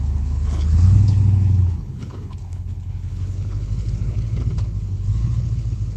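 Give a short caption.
Range Rover Classic's 3.9-litre V8 engine running steadily at low speed off-road, its pitch rising and falling a little with the throttle.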